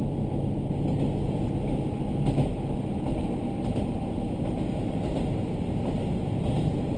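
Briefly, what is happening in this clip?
Interior running noise of a diesel local train (KiHa 40 railcar): a steady engine note under wheel and track rumble, with a few sharp knocks from the wheels.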